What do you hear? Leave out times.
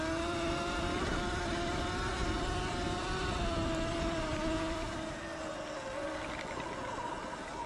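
Sur-Ron L1E electric dirt bike's motor whining under way.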